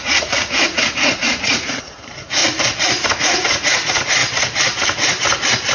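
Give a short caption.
Hand saw cutting through wood in quick, even strokes.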